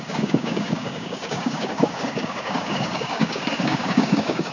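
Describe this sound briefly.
A 3 ft gauge steam train passing close by, the locomotive working and its coaches rolling along the rails.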